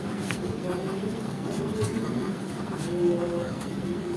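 Pen writing on paper: faint scratches and taps of short strokes, over a low steady hum.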